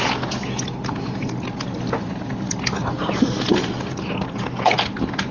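Close-miked mouth sounds of people eating soft, melting ice cream from cones and a cup: small wet clicks and smacks, with a louder cluster about four and a half seconds in.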